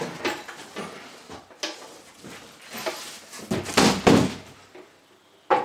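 Cardboard box rustling and scraping as a benchtop bandsaw is pulled out of it and lifted, then sharp knocks near the end as the saw's steel base is set down on a wooden workbench.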